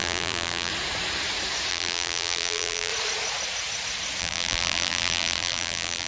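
Steady rushing hiss of the flooded river's running water, with a faint, high, evenly pulsing chirp of crickets over it from about one and a half seconds in.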